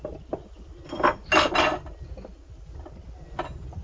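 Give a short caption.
Crockery and cutlery clinking and rattling on a breakfast table as an elephant's trunk rummages among the cups, plates and pots.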